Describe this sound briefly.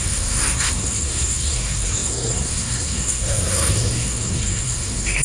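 A steady high-pitched insect chorus, with scattered short clicks and chirps over it.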